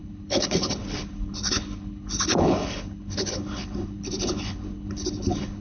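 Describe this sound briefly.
Pencil scribbling zigzag hatching onto a block of wood: a run of short, scratchy strokes in irregular bursts.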